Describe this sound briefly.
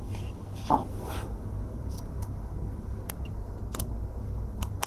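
Fringed fabric stripes being handled and rustled.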